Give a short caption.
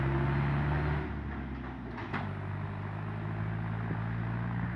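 Ursus 4011 tractor's four-cylinder diesel engine running steadily under load as it pulls two loaded grain trailers away.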